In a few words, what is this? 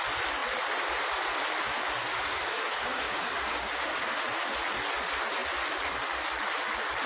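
applause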